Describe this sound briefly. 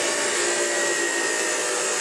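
A loud, continuous rasping noise like a tool at work, with a few steady tones running through it.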